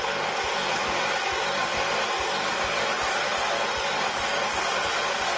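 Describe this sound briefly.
Electric starter cranking the 1978 John Deere 316's rebuilt two-cylinder engine in one long attempt, with a steady, even beat of compression pulses.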